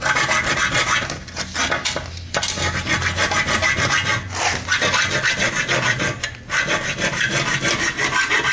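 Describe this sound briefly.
Mini hacksaw cutting through the metal column (transmission housing) of an old Brastemp top-loading washing machine: rapid back-and-forth saw strokes, stopping briefly a few times along the way.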